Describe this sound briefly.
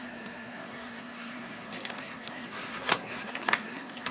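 Stiff clear plastic blister packaging crackling and clicking as it is pressed and worked open by hand.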